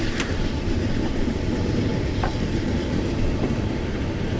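Wind buffeting the camera microphone: a dense, loud low rumble that rises and falls, with a couple of faint ticks.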